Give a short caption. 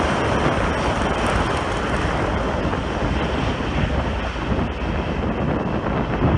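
Bombardier CRJ regional jet's rear-mounted turbofan engines running as it rolls along the runway and away.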